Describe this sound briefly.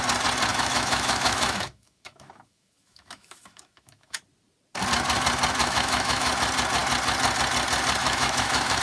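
Small John Lewis sewing machine running in straight stitch on a long stitch length, sewing through a paper journal card with a fast, even needle rhythm.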